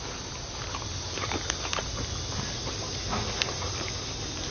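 Siberian husky licking and mouthing at a toothpaste-covered toothbrush: scattered short mouth clicks, a few close together about one and a half seconds in and one more near the end, over a steady low outdoor hiss.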